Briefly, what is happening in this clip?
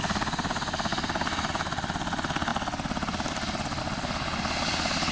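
Sikorsky H-60 Black Hawk helicopter running with its main rotor turning: a loud, steady mix of rotor noise and turbine whine from its twin turboshaft engines.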